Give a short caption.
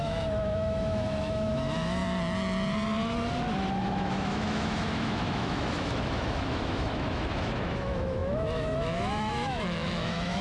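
FPV racing drone's motors and propellers whining, the pitch wavering up and down with the throttle, over the engine and tyre noise of an autocross buggy racing on the dirt track.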